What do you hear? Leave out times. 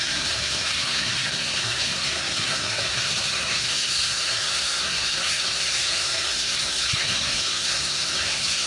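Bathtub faucet running: a steady stream of water pouring from the spout into the filling tub.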